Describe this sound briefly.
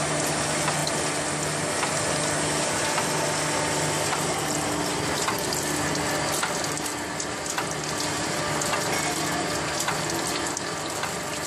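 Bevel gear generating machine cutting the teeth of a steel straight bevel gear: a steady, even mechanical running with a constant low hum and a dense, rapid clatter of the cutting tools. Cutting oil pouring over the work adds a liquid splashing.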